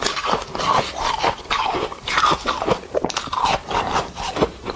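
A person chewing a mouthful of powdery freezer frost (foam ice covered in frost): many quick, irregular crunches, a few of them sharper and louder.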